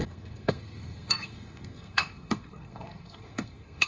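A metal ladle clinking against a big cooking pot and a ceramic bowl as paya broth is served: about six sharp, irregular clinks with a short ring, the loudest near the end.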